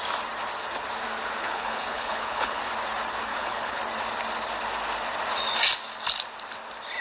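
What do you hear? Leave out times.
Small birds chirping over a steady outdoor background hiss.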